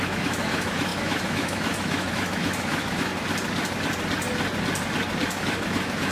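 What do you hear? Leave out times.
Web stacker for web offset output running at speed: a steady mechanical clatter of belts and rollers with a patter of small ticks as printed sheets stream along its conveyor, over a steady low hum.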